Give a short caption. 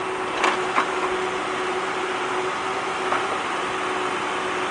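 Tractor engine running steadily while digging, with occasional sharp knocks.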